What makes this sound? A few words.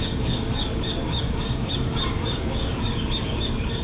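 chirping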